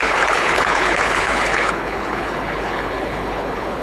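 Scattered handclaps over arena crowd noise for about the first two seconds, then the sound drops suddenly to a faint, dull hall ambience.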